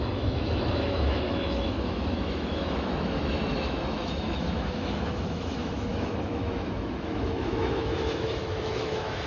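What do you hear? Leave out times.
Jet airliner engines at full power: a Korean Air twin-engine airliner's takeoff roar on the runway.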